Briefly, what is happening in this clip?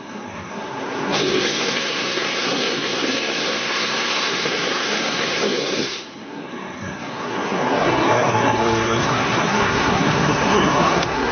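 Atlas Copco XAHS416MD portable diesel air compressor running loaded at about 2100 rpm: first a steady rush of air.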